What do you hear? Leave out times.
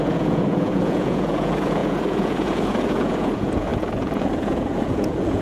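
CH-53 heavy-lift helicopter hovering low overhead, its rotor and turbine noise steady, with rotor downwash buffeting the microphone.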